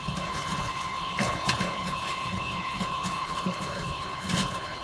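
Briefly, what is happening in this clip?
Electric rotisserie spit motor on a Weber charcoal kettle running with a steady high tone over a pulsing hum, with a few knocks as chunks of smoking wood are set on the coals.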